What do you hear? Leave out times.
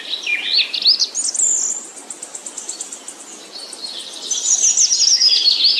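Many birds chirping and singing at once, a busy chorus of quick rising and falling calls.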